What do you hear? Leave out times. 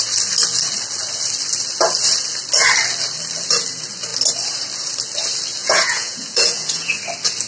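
Boiled potato pieces frying and sizzling in oil in a metal pan, with a metal spatula stirring and clacking against the pan over and over.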